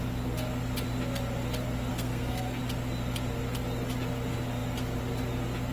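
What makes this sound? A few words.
kitchen knife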